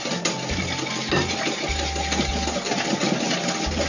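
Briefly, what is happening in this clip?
A wire whisk beating thin liquid cake batter by hand in a glass bowl: a fast, steady clatter of the wires against the glass.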